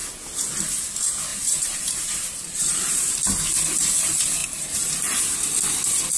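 A spatula stirring and scraping crushed digestive biscuits and melted butter around a stainless steel saucepan, in repeated rough strokes, with one sharper knock against the pan a little past halfway.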